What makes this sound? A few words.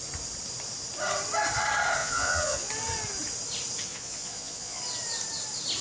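animal calls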